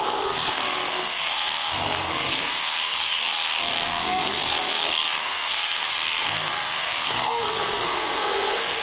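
Electric sheep-shearing handpiece running with a steady high buzz as it cuts through a sheep's fleece.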